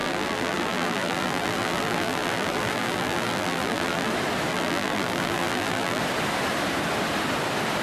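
Large river waterfall and the rapids below it, a loud, steady rush of falling and churning water.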